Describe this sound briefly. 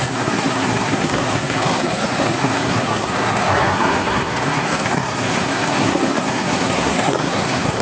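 A long column of large touring motorcycles riding slowly past one after another, their engines blending into a steady, continuous engine noise.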